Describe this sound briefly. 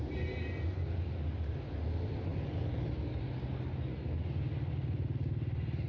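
Road traffic.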